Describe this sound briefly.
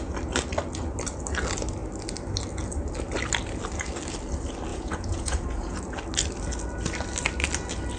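Close-miked eating of roast duck: chewing and biting meat off the bone, with many sharp mouth clicks and smacks throughout.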